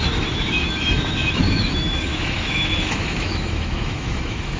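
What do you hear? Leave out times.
Heavy diesel trucks idling and creeping in a jam, with a steady engine rumble. Vehicle horns sound several times.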